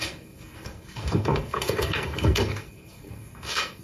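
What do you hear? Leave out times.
Light knocks and clicks of objects being handled and set down on a kitchen countertop.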